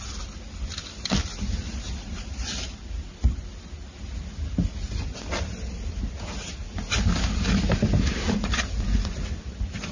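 Rustling and rubbing against blankets and cardboard inside a box, in short scattered bursts, with one sharp knock about three and a half seconds in.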